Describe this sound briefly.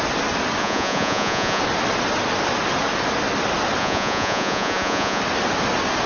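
Tsunami floodwater rushing steadily, a constant even rush with no breaks or changes.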